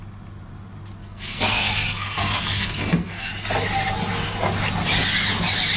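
Servo motors and gears of a Robosen Optimus Prime robot toy whirring as it moves its limbs through an exercise routine, starting about a second in, with a brief higher whine near the middle.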